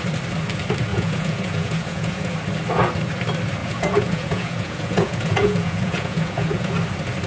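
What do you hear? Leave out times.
Cod steaks and tomato halves frying in a pan, with a steady sizzle.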